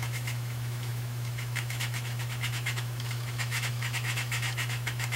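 Small piece of sandpaper rubbing on the end of an enamelled copper magnet wire, a run of short scratching strokes, stripping off the enamel coating so the wire can be soldered. A steady low hum runs underneath.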